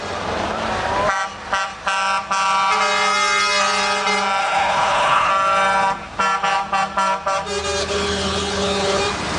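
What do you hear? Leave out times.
Air horns on passing show trucks sounding in a series of long multi-note blasts.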